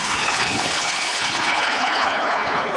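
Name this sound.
model jet turbine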